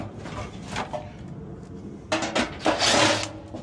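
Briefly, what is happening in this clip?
Cordless impact driver running in short bursts as it drives screws on a sheet-metal blower housing, in two spells.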